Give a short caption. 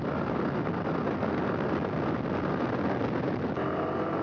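Yamaha R15 V4 single-cylinder engine running at speed under heavy wind rush on the microphone.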